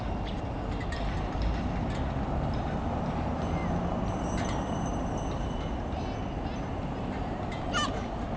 Santo Ildefonso, Portugal - Texturas Sonoras, Avenida dos Aliados
Sounds of the installation "Texturas Sonoras" by Isabel Barbas in Avenida dos Aliados, Porto.
Zoom H4n
Carlo Patrão
Porto, Portugal, 9 December 2014